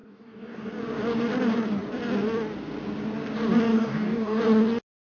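A bee buzzing: a steady hum that wavers slightly in pitch. It fades in over the first second and cuts off suddenly about five seconds in.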